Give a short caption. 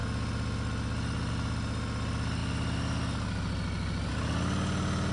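Harley-Davidson Road Glide CVO's V-twin engine running at a steady fast idle near 2000 rpm, clutch slipped in its friction zone against the rear brake to creep along at walking pace.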